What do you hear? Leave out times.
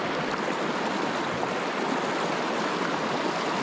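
Steady rush of a mountain river's flowing water.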